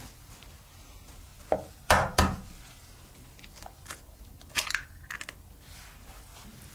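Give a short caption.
Chef's knife slicing through green onions on a wooden board. A few scattered knocks and rustles come first.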